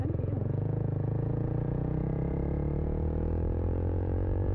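KTM RC sport bike's single-cylinder engine pulling under acceleration, its note rising steadily for several seconds and then levelling off near the end.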